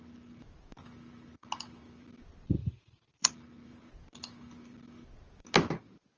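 Scattered faint computer mouse and keyboard clicks while a date is being looked up on a computer, with a few louder clicks, a soft low thump, and a faint steady hum that cuts in and out.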